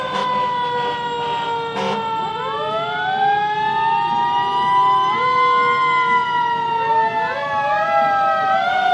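Several emergency vehicle sirens sounding at once, their tones overlapping and gliding up and down. One wail rises about two and a half seconds in and then slowly falls, and a few short sharp knocks come within the first three seconds.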